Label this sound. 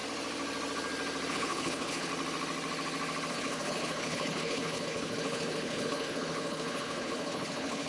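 boat engine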